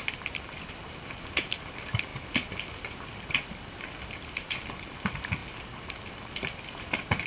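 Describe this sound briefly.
Underwater reef ambience heard through a GoPro's waterproof housing: a faint hiss with a steady, irregular scatter of sharp clicks and crackles.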